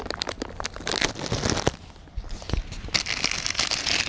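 Clear plastic accessory bag crinkling and crackling as it is handled and pulled open, in quick irregular crackles with a short lull about two seconds in.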